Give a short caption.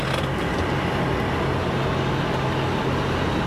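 Tractor-unit truck engine running steadily with a low hum, heard from inside the cab as the truck rolls slowly forward.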